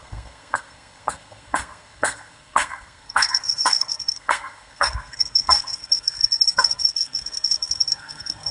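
A high, steady insect trill that starts about three seconds in, over a run of faint sharp clicks about two a second.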